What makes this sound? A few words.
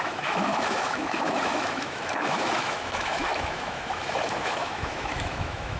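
wading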